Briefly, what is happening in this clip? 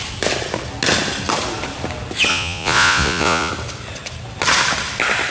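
Pickleball paddles striking the plastic ball during a doubles rally: a series of sharp pops at irregular intervals, ringing in a large indoor court hall.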